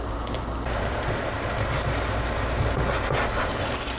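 Pancakes frying in butter in a nonstick pan: a steady sizzle that swells near the end as a spatula slides under one to flip it. A couple of light clicks come about three seconds in.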